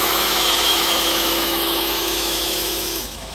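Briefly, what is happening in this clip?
Traxxas TRX-4 RC crawler's Hobbywing Fusion Pro brushless motor and drivetrain whining as it is throttled in bursts, the pitch stepping up and down.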